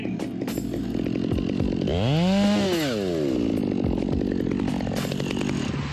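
Stihl chainsaw cutting through a small tree trunk. About one and a half to two and a half seconds in its engine pitch rises and then falls back, and near the end it settles to a steadier, lower note.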